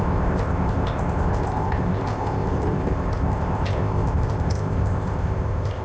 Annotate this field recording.
dropping water in the cacophony of cityscape